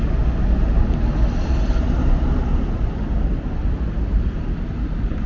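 Steady outdoor hum of road traffic and idling vehicles, with a constant low rumble.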